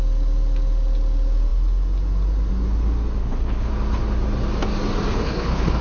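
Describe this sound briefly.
Rollback tow truck's engine running with the bed's hydraulics engaged.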